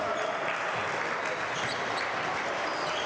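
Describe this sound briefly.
Table tennis balls clicking off bats and tables at many tables at once, over the steady murmur of a large sports hall.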